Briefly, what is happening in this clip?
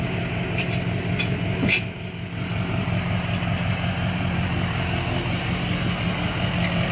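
Tow truck's engine idling steadily.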